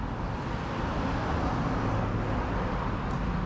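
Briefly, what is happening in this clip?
City street traffic noise.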